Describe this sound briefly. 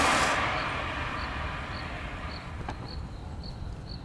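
Crickets chirping in a slow, even rhythm over a low steady rumble.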